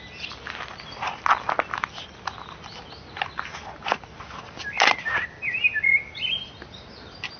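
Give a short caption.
Scattered sharp clicks and knocks of a folding shovel and a trouser belt being handled as the shovel is slid onto the belt, with a few bird chirps in between.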